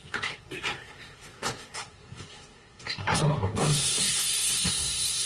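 Light clicks and knocks of a wheel being handled on a tire changer, then, about three seconds in, a sudden steady hiss of compressed air from the pneumatic tire changer.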